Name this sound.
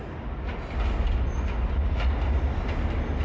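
subway train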